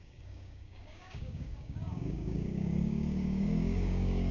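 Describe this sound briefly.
A small motor scooter engine running.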